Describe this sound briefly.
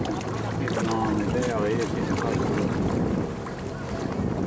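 Wind on the microphone aboard a small motor boat on choppy water, over a low steady hum from the boat's engine, with indistinct voices of people aboard.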